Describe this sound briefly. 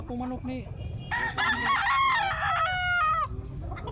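Gamecock roosters crowing.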